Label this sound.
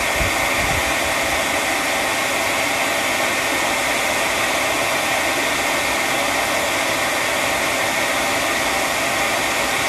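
hair dryer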